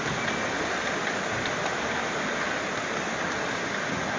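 5-inch gauge ride-on miniature train rolling along its track: a steady rumbling hiss of wheels on rails with a few faint clicks.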